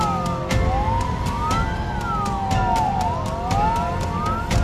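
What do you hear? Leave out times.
Fire engine sirens wailing: two sirens overlap, each sweeping up and down in pitch, over a low rumble.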